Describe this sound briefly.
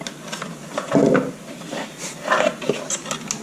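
Irregular clinks, knocks and rattles of tools and small metal parts being handled, in scattered clusters of sharp clicks with a few louder knocks.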